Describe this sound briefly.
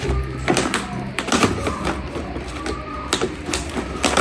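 Irregular sharp crinkles and taps as a baby monkey paws at a paper-and-plastic bag and moves on a wooden dresser top.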